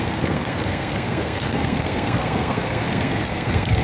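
Small open wood fire crackling, with irregular sharp snaps over a low steady rumble.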